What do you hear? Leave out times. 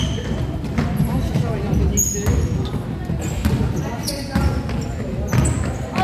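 Basketball being dribbled and bouncing on a wooden gym floor, with sharp repeated thuds, short high sneaker squeaks and indistinct voices calling.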